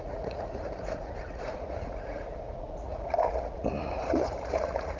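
A hooked bass splashing at the water's surface a few times, starting about three seconds in.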